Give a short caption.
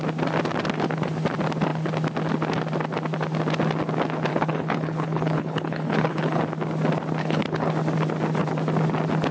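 Motorboat engine running steadily under way, a constant low hum, with wind noise on the microphone over it.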